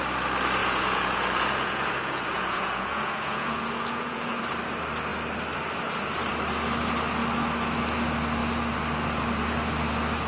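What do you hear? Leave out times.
John Deere 4455 tractor's six-cylinder diesel engine running steadily just after starting, smoke rising from its exhaust stack.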